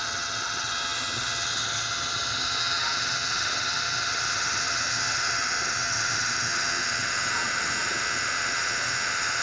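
Small brushed DC toy motor whining steadily as it drives a homemade toy car's wheels, a high electric buzz that holds at one pitch throughout.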